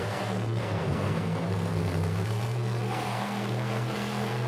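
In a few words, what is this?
truck engine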